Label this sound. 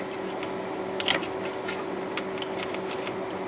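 power plug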